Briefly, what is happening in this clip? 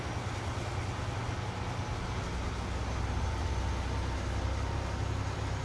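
Bus engine running with tyre and road noise, heard from inside the cabin.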